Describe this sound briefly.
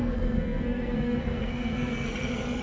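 A low rumbling drone with a few steady held tones that slowly fades out, the tail of a big sound-design hit.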